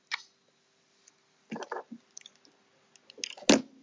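Chewing close to the microphone: a few short, wet mouth sounds, the loudest near the end, over a faint steady hum.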